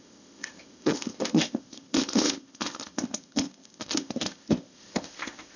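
A fast, irregular clatter of sharp knocks and crinkling rustles. It starts just under a second in and dies away around five seconds.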